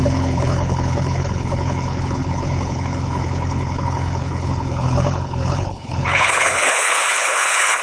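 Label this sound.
engine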